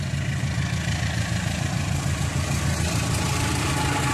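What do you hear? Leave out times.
Diesel locomotive hauling a passenger train draws closer with a steady low engine drone that grows louder throughout.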